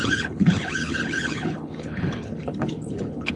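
Water slapping and lapping against a small fibreglass boat's hull, with a single knock a little under half a second in and a few light clicks near the end.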